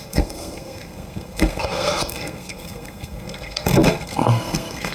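Knife cutting a silver carp fillet away from the backbone: a few short, wet cutting sounds, with one sharper knock about four seconds in.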